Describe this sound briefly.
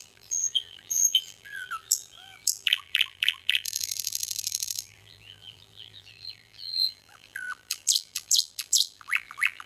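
A songbird singing long, varied phrases of high chirps, whistles and rapid trills. Each phrase ends in a dense, buzzy rattle, and four phrases come with short pauses between them. A faint steady low hum lies underneath.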